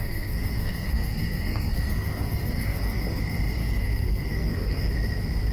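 Crickets chirping steadily and faintly, a fast, even pulsing trill.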